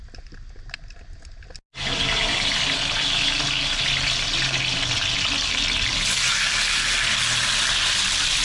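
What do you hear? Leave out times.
Underwater ambience with a steady crackle of small clicks and two sharper knocks.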